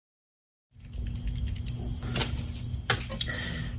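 Dead silence for about the first second, then faint room hum with a few soft clicks and rustles.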